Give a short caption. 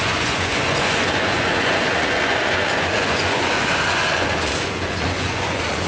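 Autorack freight cars of a passing train rolling by at close range: a steady rumble of steel wheels on the rails.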